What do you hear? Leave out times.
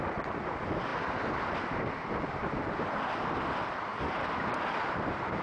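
Wind buffeting the microphone over the steady rush of water along the hull of a sailing yacht under way.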